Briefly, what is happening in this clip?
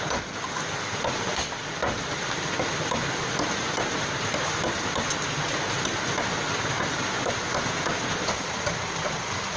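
Steady rush of a forest stream.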